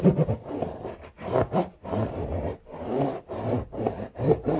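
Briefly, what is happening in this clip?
Scissors scraped across corrugated cardboard in short rasping strokes.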